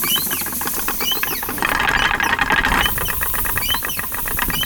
London Borough of Tower Hamlets, Greater London, UK - Rachael's squeaky wheel
Not sure about exact date or time but it was during May 2008 when I visited Rachael in her shop - Prick Your Finger - and recorded both her squeaky ballwinder (for winding balls of yarn) and her spinning wheel. This is the wheel.
5 May 2008, 13:00